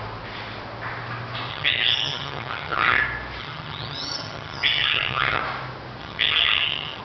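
A caged songbird singing short, bright phrases about once every second or so, several of them with quick rising swoops. A faint low hum sits underneath until about five and a half seconds in.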